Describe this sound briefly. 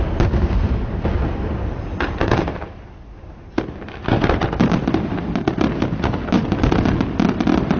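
Fireworks display: a continuous run of sharp bangs from exploding shells, with a rumble between them.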